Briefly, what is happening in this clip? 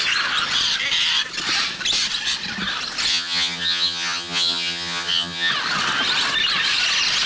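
A flock of blue-headed parrots squawking and chattering while feeding on clay, with many short calls overlapping without a break.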